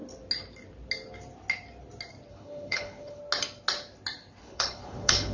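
A steel spoon tapping and scraping a small ceramic bowl as cornflour is emptied into a steel pot: a string of light, irregular clicks.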